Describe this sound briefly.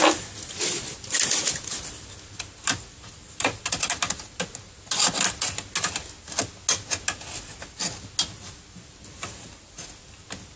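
Needle-nose pliers and small metal parts clicking and scraping against an aluminium scooter engine crankcase in irregular light taps, while a small tube is worked into place.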